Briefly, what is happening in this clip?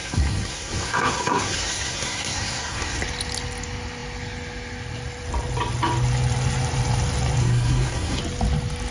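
Chicken strips frying in oil in a nonstick frying pan, with a spatula tapping and scraping the pan a few times early on. Later the chicken simmers in a thin liquid, a steady sizzling and bubbling.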